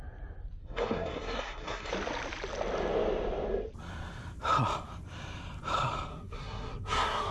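An angler breathing hard and gasping as he strains against a big snook held on a tight drag. A long breathy stretch is followed by a run of short, quick breaths, over a steady low wind rumble on the microphone.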